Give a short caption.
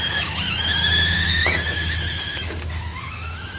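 Whine of the Kyosho Outrage RC truck's Titan 550 12-turn brushed electric motor and gears as it accelerates.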